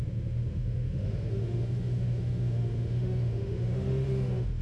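Can-Am Maverick X3 side-by-side's engine running at low revs as it crawls up a rock ledge: a steady low drone, with small waverings in pitch from light throttle.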